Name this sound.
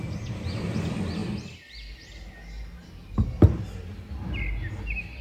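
serving board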